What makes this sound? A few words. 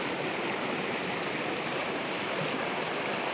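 stream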